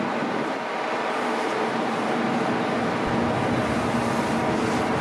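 Steady hum of a Hurtigruten coastal ship's engines and machinery under way, with wind rushing across the microphone.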